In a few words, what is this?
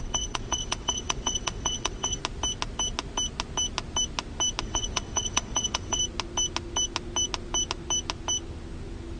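scan tool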